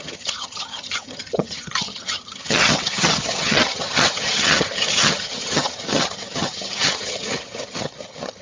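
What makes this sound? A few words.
ice eating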